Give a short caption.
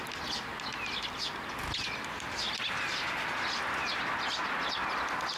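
Eurasian tree sparrows chirping, many short calls one after another, over a steady background hiss.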